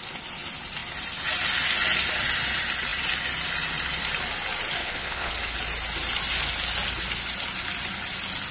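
Breaded tilapia pieces frying in hot oil in a pan: a steady sizzle.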